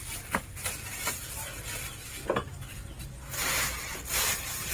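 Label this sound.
cat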